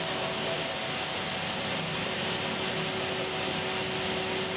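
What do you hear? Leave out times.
Woodworking production line for glued laminated beams running: steady machine noise from motors and chain conveyors moving timber boards.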